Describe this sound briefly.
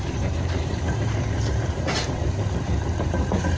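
Plastic spoon knocking and scraping against a metal pot as pork is stirred in soy sauce, a few short clicks spread through, over a steady low hum.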